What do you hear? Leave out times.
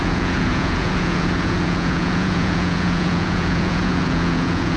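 Cessna 150's four-cylinder engine and propeller droning steadily in flight, heard from a camera outside on the wing with rushing wind.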